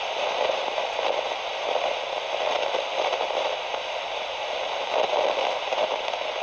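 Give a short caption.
Television-style static.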